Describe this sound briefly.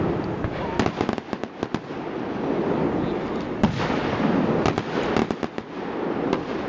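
Fireworks display: many sharp bangs of bursting shells at irregular intervals, some in quick clusters, over a steady background din.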